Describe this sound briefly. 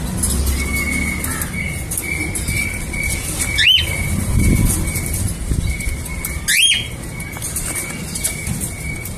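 Budgerigars calling.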